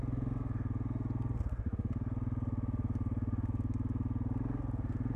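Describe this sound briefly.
Yamaha ATV's single-cylinder engine running steadily at low revs as the quad creeps over logging slash.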